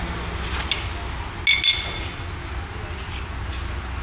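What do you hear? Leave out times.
A few sharp metallic clinks as a drum brake shoe and its small steel hardware are handled.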